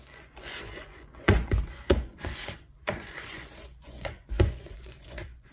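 Sticky, wet sourdough bread dough being pressed and tucked by hand in a plastic bowl: soft rubbing and squelching, broken by several dull knocks in the middle as the dough and bowl are pushed against the worktop.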